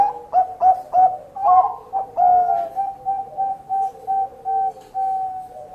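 Zebra dove (perkutut) cooing. It opens with a few quick rising notes, then runs into short, evenly spaced coos about three a second, ending on a longer held note.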